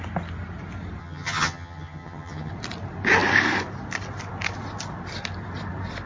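A metal putty knife scraping and scooping gritty cement mortar in a plastic bowl. There is one louder scrape about halfway through, among scattered light clicks and taps, over a steady low hum.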